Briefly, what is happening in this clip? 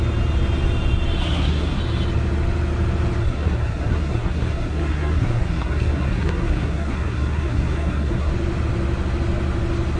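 Steady engine drone and road noise of a vehicle driving along, heard from on board, with a strong low hum and a steady mid-pitched tone throughout.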